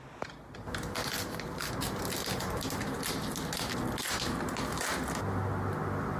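A foil pack of ground coffee being torn open by hand, crinkling and crackling with a run of sharp rustles, loudest about three quarters of the way through.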